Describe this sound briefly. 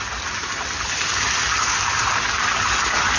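Beef and bones sizzling and spitting in hot oil in a large cast-iron kazan, with a low steady rumble underneath.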